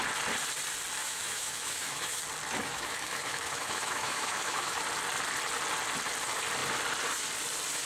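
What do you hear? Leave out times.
Tofu cubes and sliced leek with ginger sizzling steadily in oil in a frying pan over high heat.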